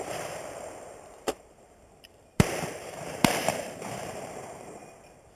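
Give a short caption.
Shotgun shots.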